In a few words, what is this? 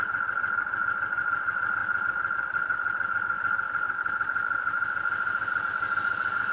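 motorcycle engine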